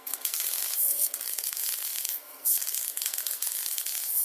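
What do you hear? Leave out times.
Wire-feed welder arc crackling steadily as a weld bead is laid.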